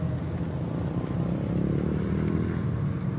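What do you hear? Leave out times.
Rail King toy train running along its track.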